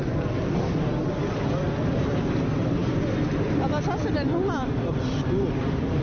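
A loud, steady low rumble with people's voices talking in the background, briefly clearer about two-thirds of the way in.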